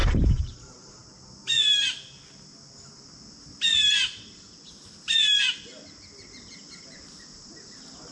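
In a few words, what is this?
bird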